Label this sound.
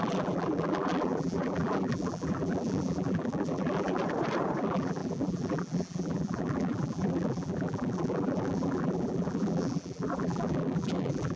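wind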